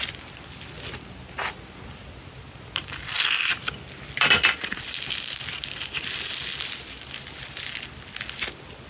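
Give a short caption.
Foam-bead slime (floam) being squeezed, stretched and pulled apart by hand, its beads giving a crunchy, crackling tear. The crackles come in irregular bursts.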